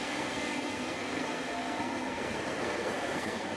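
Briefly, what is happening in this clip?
An electric locomotive hauls an unpowered Tobu 500 series Revaty trainset through a station: a steady run of wheels on rail.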